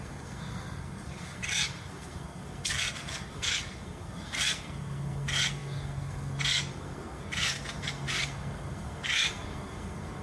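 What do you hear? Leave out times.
A bird calling over and over.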